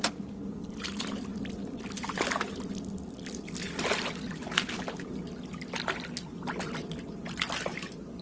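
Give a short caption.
Water splashing and trickling in short, irregular bursts, about a dozen of them.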